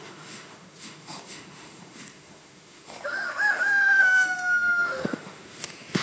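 A rooster crowing once, starting about two and a half seconds in: one long call that holds a slightly falling pitch and drops off at the end.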